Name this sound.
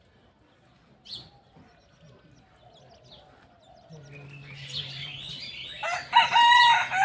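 rooster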